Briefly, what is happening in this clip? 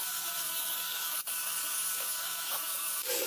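Handheld angle grinder with a sanding disc running on a wooden tabletop.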